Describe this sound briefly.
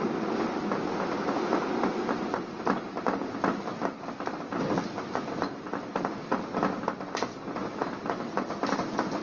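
Osaka subway train running through a tunnel, heard from the cab: a steady rumble of wheels on rails with a dense, irregular clatter of clicks from the track.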